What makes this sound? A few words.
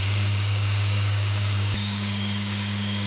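orbital sander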